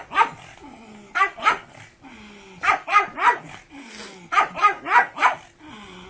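A pug barking in short bursts of two to four quick barks, repeated about every second and a half.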